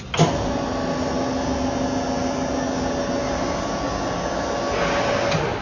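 Surface grinder's wheelhead power rapid up/down motor running with a steady whine over a hiss, starting abruptly just after the start and cutting off abruptly about five seconds later.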